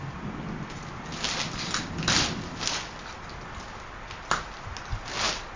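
Clear plastic umbrella canopy rustling and crinkling as it is swung about, in several short swishes, with one sharper tick near the end.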